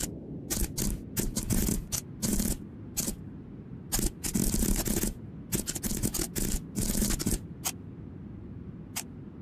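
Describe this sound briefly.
Computer keyboard typing: bursts of rapid key clicks with pauses between.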